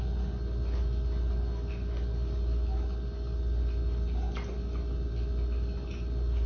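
Steady low room hum, with a few faint crisp clicks, the clearest about four and a half seconds in, as a fried lumpia (spring roll) is chewed.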